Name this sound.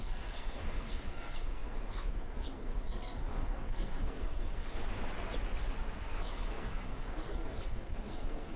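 bird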